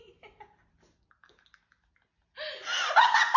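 A woman laughing: soft chuckles at first, a short near-silent pause, then loud, open-mouthed laughter from about two and a half seconds in.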